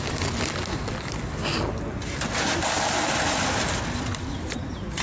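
Long-handled garden tools scraping through loose, dry soil, with scattered clicks of grit and stones. About two and a half seconds in comes a louder rushing scrape of moving soil that lasts about a second.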